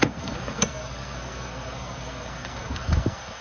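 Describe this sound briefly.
A few sharp metallic clicks and knocks of hand tools and parts being handled around the starter in an engine bay.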